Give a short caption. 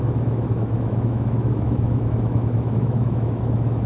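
Steady low rumble, even and unbroken, with no distinct calls or knocks.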